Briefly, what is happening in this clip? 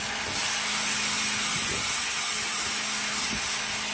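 Corded electric angle grinder with a 120-grit flap disc running steadily while grinding old paint off a ship's metal air horn: a constant motor hum under the hiss of the disc on the paint and metal.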